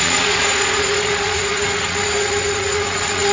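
Align T-Rex 500 electric radio-controlled helicopter hovering low: a steady whine over the even rush of its spinning rotor blades.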